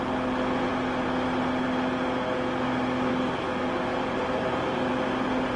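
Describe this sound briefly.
Diesel multiple-unit train heard from inside the carriage.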